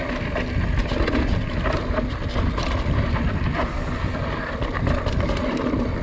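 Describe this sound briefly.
A mountain bike rolling fast over a dirt trail, with wind rushing over the microphone. Under the wind are tyre noise, a steady low hum, and frequent small rattles and knocks from the bike over bumps.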